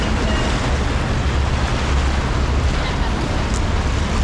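Wind buffeting the microphone outdoors: a low, uneven rumble that runs on steadily.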